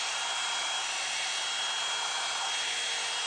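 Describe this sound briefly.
Revlon One-Step Volumizer hot-air brush running on its fan, a steady, loud rush of air with a high whine over it, as it dries and styles hair wound around the brush.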